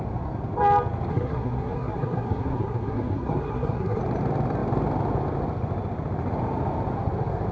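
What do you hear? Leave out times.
Steady traffic din of idling and creeping cars and motorcycles in a slow jam.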